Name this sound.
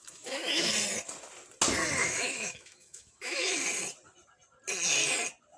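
child laughing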